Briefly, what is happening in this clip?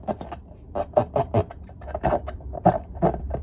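Hands rubbing and squeezing filled latex balloons against one another: a quick, irregular run of short rubbery squeaks and rubs.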